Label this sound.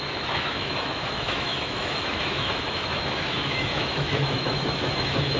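steam train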